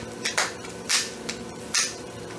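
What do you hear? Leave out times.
Scattered sharp clicks and light knocks of a screwdriver turning out the screws of an ORPAT HHB-187E hand blender's plastic housing, with the body handled between turns.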